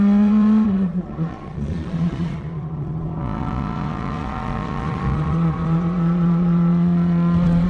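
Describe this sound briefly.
Race car engine heard from inside the car under hard acceleration.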